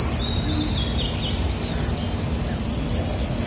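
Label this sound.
bird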